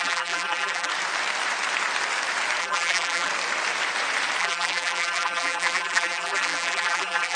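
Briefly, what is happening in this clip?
Large audience applauding, steady and unbroken throughout: a long ovation.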